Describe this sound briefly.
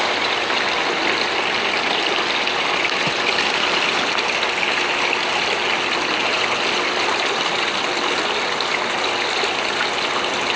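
Steady, even rushing noise with a few faint ticks.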